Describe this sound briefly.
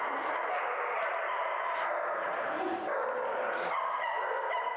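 Dogs barking and yipping almost without pause as they play.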